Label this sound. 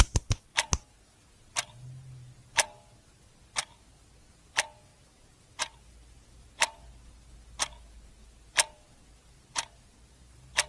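clock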